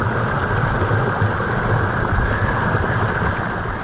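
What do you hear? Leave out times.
Creek water pouring over a boulder into a rock pool in a small cascade.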